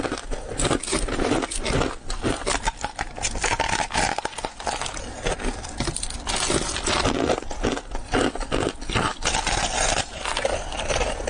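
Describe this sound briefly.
Close-up crunching of frosty white ice being bitten and chewed: dense crackling crunches, one after another with hardly a break.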